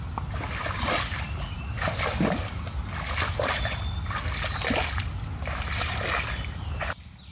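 Splashing, sloshing footsteps of a person wading through shallow water, one splash with each stride. Near the end the sound cuts off suddenly and a much quieter, faint ticking takes over.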